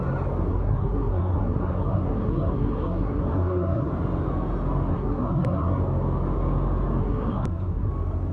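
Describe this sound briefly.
Steady low machinery hum inside a large laying-hen house, with the constant chatter of a big flock of brown laying hens over it.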